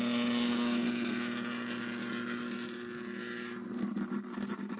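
Plasma electrolysis cell switched to full power, with a glowing discharge at the underwater electrode: a loud, steady electrical buzz with a hum and a hiss. About three and a half seconds in it turns into irregular crackling and sizzling.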